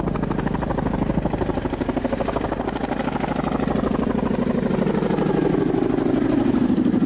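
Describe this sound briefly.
Boeing CH-47 Chinook tandem-rotor helicopter flying low overhead: rapid rotor-blade chop with a high turbine whine.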